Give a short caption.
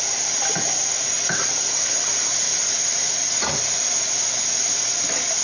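Kitchen tap running in a steady hiss while dishes are washed.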